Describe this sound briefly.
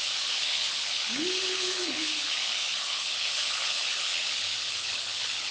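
Longanisa sausages sizzling steadily as they fry in oil in a nonstick pan, the water they were simmered in having cooked off, while a knife turns them in the pan.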